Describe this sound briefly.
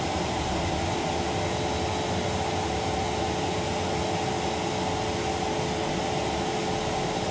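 Rowenta vacuum cleaner running at a steady pitch: an even rush of suction air over a constant hum.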